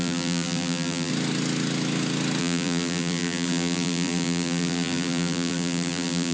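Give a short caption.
Sewer jetter's engine running steadily at constant speed, a continuous even drone.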